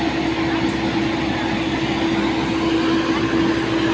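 Steady drone of engines and ground equipment running on an airport apron, with one constant low hum and no change in pitch or level.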